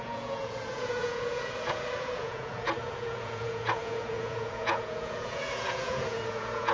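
Countdown-clock ticks, one sharp tick a second starting about two seconds in, over a steady droning background sound bed.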